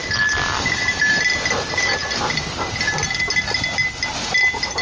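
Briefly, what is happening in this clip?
A bell on a German shorthaired pointer's collar jingling irregularly in a thin two-note ring as the dog searches through dense cover, over the crackle and rustle of dry brush being pushed through. The bell keeps ringing, a sign the dog is on the move rather than on point.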